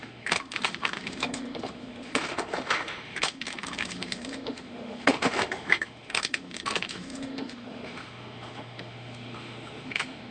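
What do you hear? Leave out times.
Motor-driven homemade can crusher: a steady motor hum under irregular clattering and crunching as a crank-driven ram flattens aluminium drink cans.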